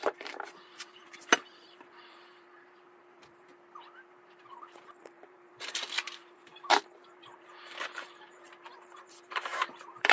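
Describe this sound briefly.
Household objects being handled and set down: scattered knocks, clunks and rustles at irregular intervals.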